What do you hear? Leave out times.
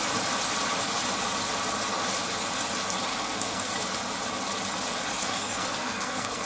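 Pork and onion slices sizzling in a frying pan while being stirred with chopsticks, with a few light clicks of the chopsticks on the pan.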